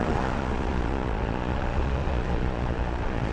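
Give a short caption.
Mountain bike ridden over a rough track: wind rushing over the chest-mounted camera's microphone and tyre rumble, with frequent small rattles and knocks from the bike.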